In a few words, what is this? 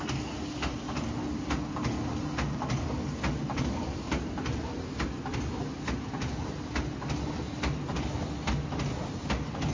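welding machine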